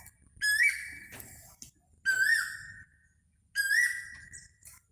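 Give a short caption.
Male Asian koel calling.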